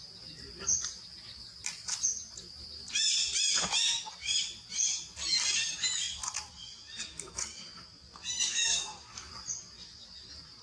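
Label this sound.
monkey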